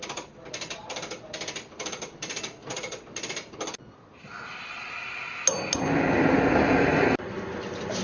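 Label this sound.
rope on wood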